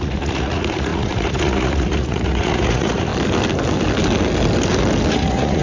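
A train running through the station: a steady rumble that grows louder around the middle, with a thin steady high tone coming in a little after halfway and drifting slightly lower.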